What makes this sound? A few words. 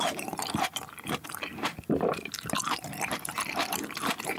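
chewing; frying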